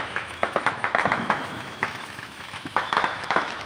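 Fireworks crackling in rapid, irregular sharp pops, bunched in flurries about a second in and again around three seconds in.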